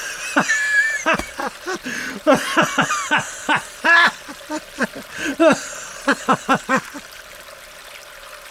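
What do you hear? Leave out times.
Running stream water, with a run of short, sharp cries over it that bend in pitch.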